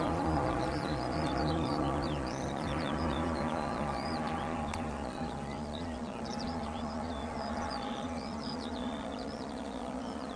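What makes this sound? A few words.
jet engine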